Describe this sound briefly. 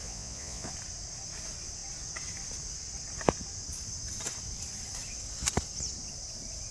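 Steady, high-pitched chorus of insects chirring in the field.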